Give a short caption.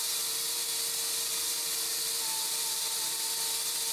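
AVATAR YD-711 (AT-99) toy quadcopter's small electric motors and propellers running with a steady high whine while the craft scoots and tips on the floor without lifting off.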